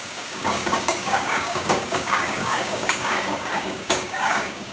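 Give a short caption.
Curry sizzling in a hot aluminium frying pan on a gas hob, with base gravy just added.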